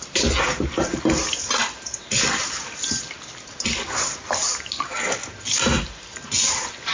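Gloved hand mixing small salted fish with roasted rice powder in a stainless steel bowl: irregular wet rustling and squelching, with the fish scraping against the metal and one louder knock about five and a half seconds in.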